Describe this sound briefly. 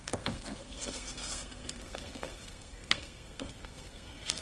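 Silicone spatula folding meringue into cake batter in a glass bowl: soft squishing of the foam, with scrapes and light knocks of the spatula against the glass at irregular intervals.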